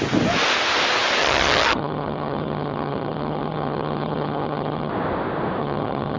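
Waterfall's steady rush of water pouring down a rock face. About one and a half seconds in it changes abruptly to a duller, more muffled rush with the high end cut off.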